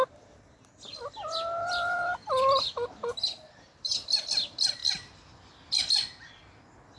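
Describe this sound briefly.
Brown hens complaining.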